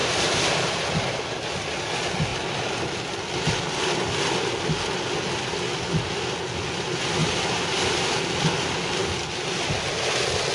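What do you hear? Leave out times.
Heavy rain falling hard on a car's roof and windshield, heard from inside the cabin: a steady rush that swells and eases in waves.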